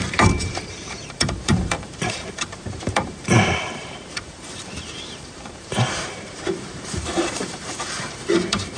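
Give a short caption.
Plastic wiring plug being worked onto the three-pin socket of a replacement alternator by a gloved hand: a series of small clicks and knocks.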